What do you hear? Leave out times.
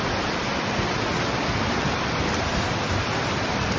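Steady, even rushing noise with no distinct events.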